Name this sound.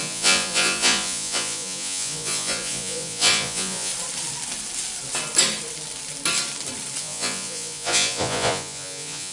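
griddle cooking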